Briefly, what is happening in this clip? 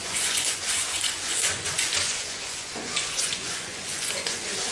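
Scissors cutting lengthwise along a paper Möbius strip: irregular crisp snips and paper rustles.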